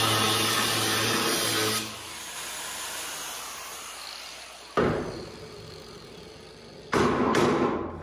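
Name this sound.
angle grinder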